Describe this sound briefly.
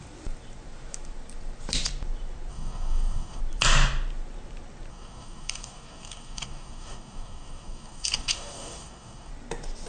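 Watchmaker's small hand tools being handled at the bench.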